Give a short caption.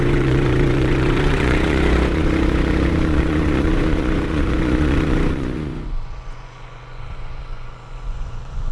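Royal Enfield Interceptor 650's parallel-twin engine through its stock exhaust, heard from on the bike while riding, its pitch rising and falling with the throttle and dipping briefly a few times.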